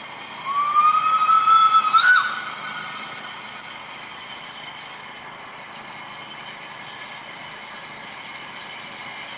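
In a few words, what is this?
steam locomotive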